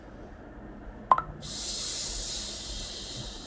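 A woman's long, hissing exhale of a deep breathing exercise, starting about one and a half seconds in and slowly fading out, just after a short click.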